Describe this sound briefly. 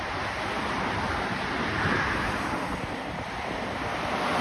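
Wind buffeting the microphone with a steady low rumble.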